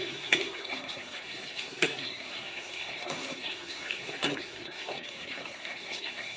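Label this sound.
deep frying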